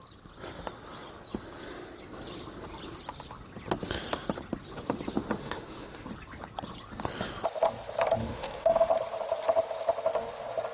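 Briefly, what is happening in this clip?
Plastic retaining clips on a car's intake hose being prised off with a screwdriver.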